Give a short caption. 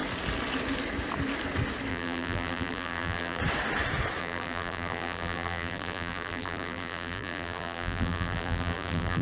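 Mountain bike being ridden on a sandy dirt track: steady tyre and drivetrain noise, with irregular low buffeting from wind on the microphone.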